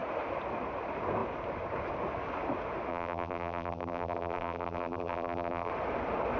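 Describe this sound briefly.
Steady rush of water along a sailing yacht's hull and wind, as the boat moves under sail.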